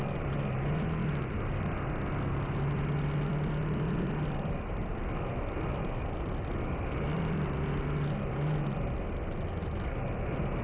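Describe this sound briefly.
Steady engine and road noise from a moving vehicle, with the engine's low hum wavering up and down as the speed changes.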